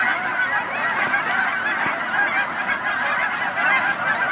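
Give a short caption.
A dense, steady chorus of many overlapping animal calls, unbroken throughout, with no single call standing out.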